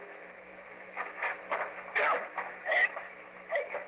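Voices of an old radio drama, the words not clear, over the steady hum and hiss of the old broadcast recording. A held tone ends just as it begins, and the voice sounds start about a second in.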